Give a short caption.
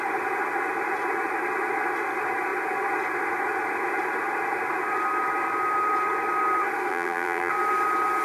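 Static and hiss from the speaker of a homebuilt vacuum-tube 40-metre shortwave receiver, tuned between stations.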